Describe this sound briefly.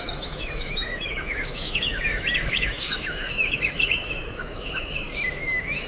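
A dense chorus of birds chirping and calling over one another, with many short whistles and some brief high buzzing trills.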